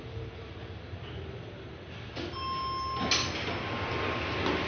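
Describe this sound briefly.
OTIS traction elevator car humming low as it settles at the ground floor.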